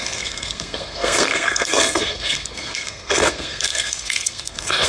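Close-up eating sounds of a large sauce-coated shrimp being bitten and sucked on: wet slurps and irregular small crackly bites, the loudest slurps about a second and a half and three and a half seconds in.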